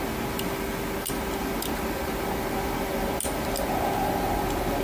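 Small, sparse metallic clicks of a dimple pick lifting the pin-in-pin stacks inside a Mul-T-Lock C-13 padlock under tension, about eight clicks, the sharpest about three seconds in. A faint steady low hum lies underneath.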